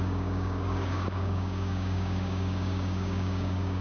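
Large engine running steadily at constant speed: a loud, even drone, with one brief faint click about a second in.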